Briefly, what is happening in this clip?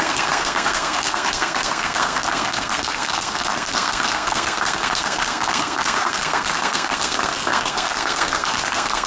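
A large crowd applauding at the close of a speech: dense, sustained clapping that doesn't let up.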